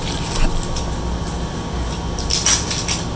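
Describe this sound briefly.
Thin foil wrapper on a chocolate egg crinkling quietly as it is peeled off by hand, in short scattered crackles.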